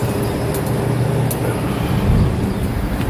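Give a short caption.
Small motorized-bicycle engine idling with a steady low putter, with a few light clicks over it.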